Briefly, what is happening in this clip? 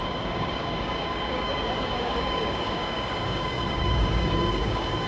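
A passenger train running, a steady rumble with an even high-pitched hum over it.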